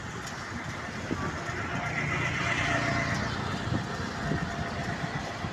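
Road traffic: a motor vehicle passing by, its noise swelling to a peak about two and a half seconds in and then fading.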